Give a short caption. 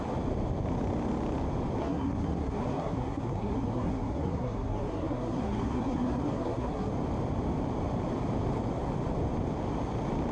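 Motorcycle engine running while riding along a gravel road, its tone wavering slightly with the throttle under heavy wind noise on the microphone.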